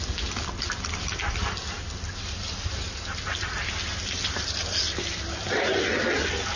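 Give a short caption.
Water from a garden hose spraying and splashing over a horse's coat while it is being bathed. A few brief louder sounds break in.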